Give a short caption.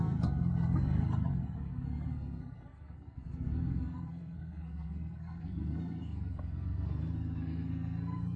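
Four-wheel-drive engines revving in repeated rising and falling bursts while rock crawling up a steep, rocky track.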